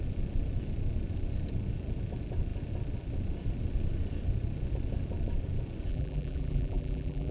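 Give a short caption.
A low, steady rumble with no distinct events standing out.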